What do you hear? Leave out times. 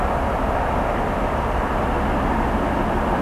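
Two Class 56 diesel locomotives double-heading a loaded log train, their Ruston-Paxman 16-cylinder engines running under power as a steady drone that grows slowly louder as they approach.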